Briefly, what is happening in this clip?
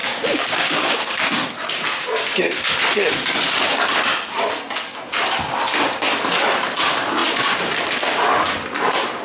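A Rottweiler tearing at and chewing up a plastic frisbee, with irregular bursts of scuffling and chewing noise and dog vocalisations.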